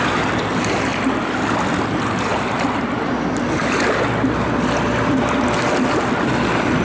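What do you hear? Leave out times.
Rhine river water lapping and splashing at the bank, with irregular small splashes over a steady wash of moving water and some wind.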